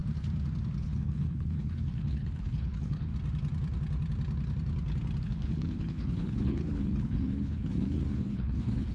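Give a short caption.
ATV engine running steadily, its revs changing little.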